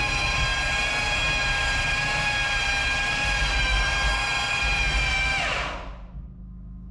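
Bauer cordless belt sander motor running with a steady whine, then winding down in pitch and stopping a little over five and a half seconds in.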